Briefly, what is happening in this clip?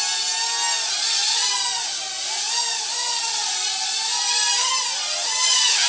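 XK X100 mini quadcopter's motors and propellers whining, with several close pitches wavering up and down together as the throttle shifts in flight.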